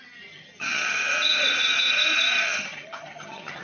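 Gym scoreboard buzzer sounding one long, steady blast for about two seconds, starting about a second in.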